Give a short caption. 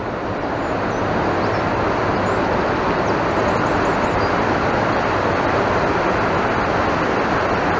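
Steady rushing of a fast whitewater mountain stream over boulders.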